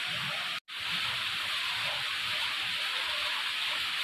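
Steady rain falling on wet concrete and into puddles, an even hiss that drops out for an instant just under a second in.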